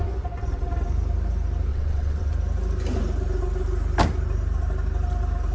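Tofaş car's four-cylinder engine idling steadily through an aftermarket 'aragaz' exhaust, shortly after a cold start. A single sharp click is heard about four seconds in.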